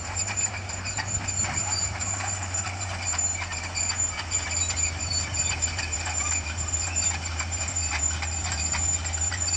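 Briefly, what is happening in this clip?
Heavy diesel earthmoving machinery at work: a steady low engine drone with clanking throughout.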